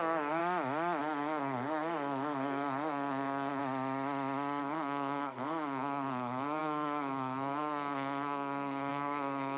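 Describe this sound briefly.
McCulloch SP81 two-stroke chainsaw at full throttle, cutting through a big log under load, its pitch sagging now and then as it bogs in the wood.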